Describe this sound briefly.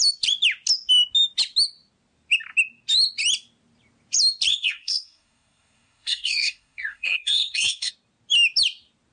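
Oriental magpie-robin (kacer) singing.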